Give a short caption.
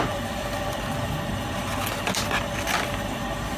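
Clear plastic display box being handled and its lid lifted off.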